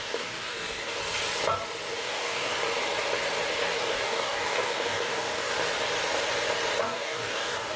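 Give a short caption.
Spatula scraping and tapping sautéed vegetables out of a frying pan into a hot pressure cooker, over a steady sizzle of food frying in the pot.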